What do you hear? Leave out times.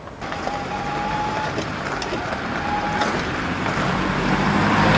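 A small car, the one driven by a washing machine motor, approaching and passing.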